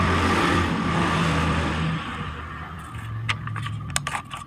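A motor vehicle engine runs steadily and fades away over the first two seconds or so. Then a sheet of paper rustles and crackles as it is picked up and handled.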